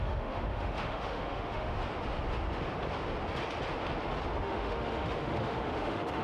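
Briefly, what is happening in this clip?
British Rail Class 33 'Crompton' diesel locomotive D6515 and its coaches passing close by at speed.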